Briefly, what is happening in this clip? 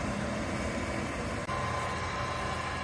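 Lovol combine harvester running.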